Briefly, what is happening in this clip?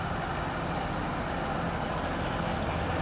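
Vintage tractor engines running as the tractors drive past.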